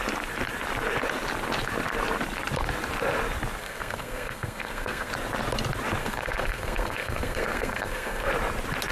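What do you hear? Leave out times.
Mountain bike rolling down a loose gravel and scree track: tyres crunching over stones, with frequent clicks and rattles from the bike.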